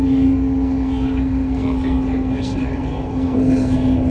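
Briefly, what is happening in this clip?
Coach bus heard from inside the cabin: a steady engine drone with a strong held hum over low road rumble.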